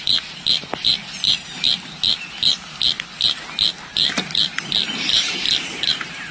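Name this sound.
animal call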